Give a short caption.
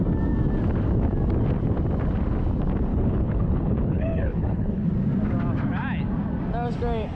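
Loud wind noise on the microphone of a rider on a moving B&M hyper roller coaster, with riders' screams and shouts rising over it several times.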